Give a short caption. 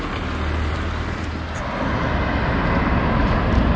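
Road traffic passing along a street.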